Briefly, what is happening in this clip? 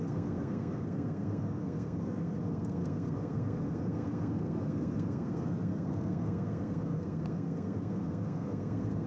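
Steady, deep cabin noise of an Airbus A319-111 airliner in cruise: the drone of its CFM56-5B turbofan engines and rushing airflow, unchanging throughout.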